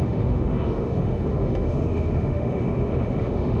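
Steady road and wind noise heard inside the cabin of an Opel Astra Sports Tourer cruising at motorway speed, a low even rumble of tyres and drivetrain.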